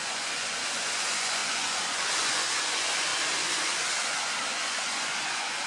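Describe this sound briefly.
Heavy rain pouring down.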